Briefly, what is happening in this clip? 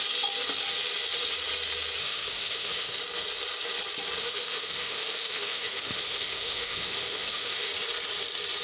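Onion, garlic and ginger paste frying in hot oil in a pressure cooker, a steady sizzle as it is stirred with a steel ladle.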